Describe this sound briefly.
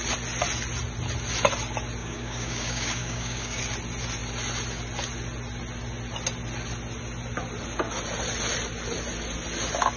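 Plastic wrap crinkling and rustling while the lid and metal inner pot of a new rice cooker are handled, with a few sharp clicks and knocks of metal and plastic parts.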